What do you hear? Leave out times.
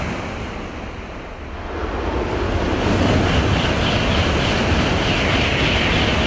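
Shinkansen bullet trains passing through a station at full speed.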